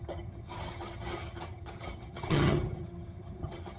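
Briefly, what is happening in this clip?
Handling noises.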